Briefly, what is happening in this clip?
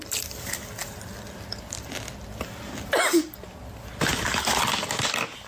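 A person eating an extremely hot chip from a chip challenge.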